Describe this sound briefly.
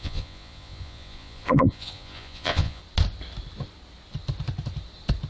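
Typing on a computer keyboard: scattered, irregular keystrokes with a few louder clicks.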